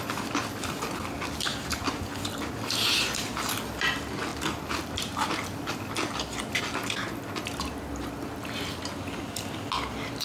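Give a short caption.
Close-up eating sounds: chewing crunchy bibimbap made with raw young radish greens, with small clicks of spoons on dishes and a few noisy slurps. A steady low hum runs underneath.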